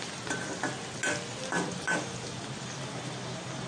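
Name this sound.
stirring pan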